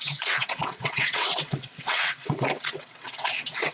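A trading-card pack wrapper crinkling and tearing as it is opened by hand, in quick irregular crackles.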